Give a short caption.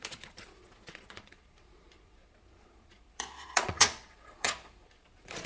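Scissors snipping a plastic bag of frozen food open, with the bag crinkling.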